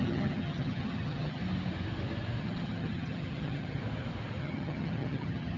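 A small motorboat's engine drones steadily and low as the boat moves away across the water.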